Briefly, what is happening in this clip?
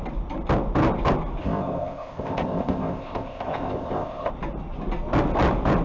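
Earthquake shaking an apartment building.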